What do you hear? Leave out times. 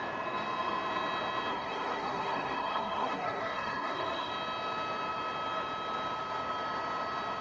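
Helicopter in cruising flight, heard from inside the cabin: steady rotor and engine noise with several constant high-pitched turbine whines.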